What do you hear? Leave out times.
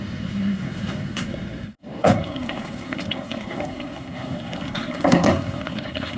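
Chicken pieces simmering in a sauce in a pan, a faint steady bubbling and sizzle.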